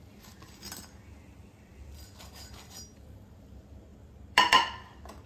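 Steel spatula and cookware clinking: a few light clicks, then two sharp metallic clinks close together near the end.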